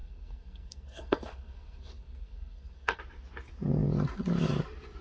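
Light clicks and knocks of the phone's cardboard box packaging being handled and set down on a table. Near the end comes a short, low vocal sound in two parts.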